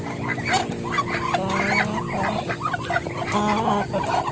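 A flock of backyard poultry calling, many short overlapping calls one after another with no break.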